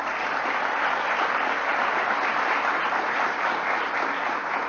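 Large audience applauding steadily, easing off a little near the end.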